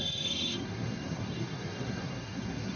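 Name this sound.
motor vehicle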